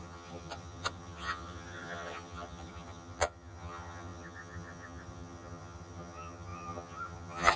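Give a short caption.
A few sharp clicks and knocks from a baitcasting rod and reel being handled in an aluminium boat.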